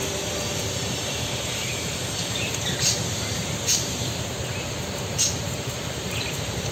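Outdoor garden ambience: a steady background hiss with three short, sharp high clicks or chirps in the middle, a second or so apart.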